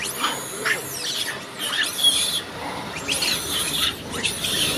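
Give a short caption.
A troop of long-tailed macaques giving short, scattered chirps and squeals as they crowd around for food, over the low hum of passing road traffic that grows louder late on.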